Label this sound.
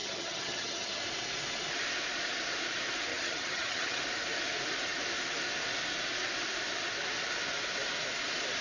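steam locomotive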